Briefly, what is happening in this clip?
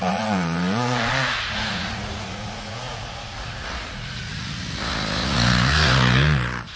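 Enduro motorcycles revving past one after another, engines rising and falling in pitch as the throttle is worked; about four passes are loudest.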